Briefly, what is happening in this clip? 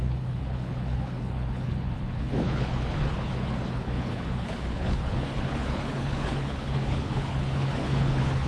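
Motorboat engines running with a steady low drone over a rush of water and wind.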